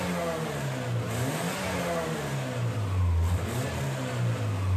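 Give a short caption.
1997 Subaru Legacy wagon's 2.2-litre flat-four engine idling steadily.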